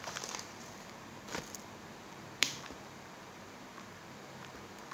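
Handling of plastic-wrapped snack packets against a cardboard box: a few faint rustles and sharp ticks, the sharpest about two and a half seconds in, over a quiet room.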